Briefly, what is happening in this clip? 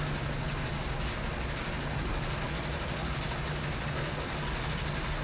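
Hay elevator running steadily while bales go up into the hay mow.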